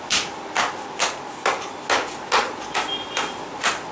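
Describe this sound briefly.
Percussive back massage.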